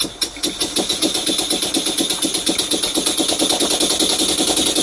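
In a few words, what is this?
model steam engine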